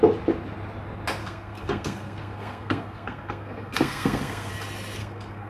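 Clicks and knocks of hands handling a flat-screen TV's plastic back cover, then a corded electric screwdriver runs for about a second and a half, undoing a back-cover screw to open the set.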